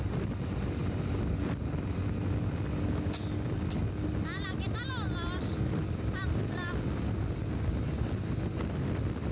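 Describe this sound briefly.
A moving vehicle's engine running under steady road and wind noise.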